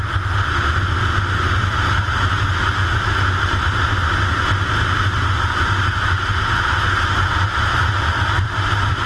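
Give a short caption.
Yamaha XT 660 X's single-cylinder four-stroke engine running steadily while riding, mixed with a constant rush of wind on the microphone.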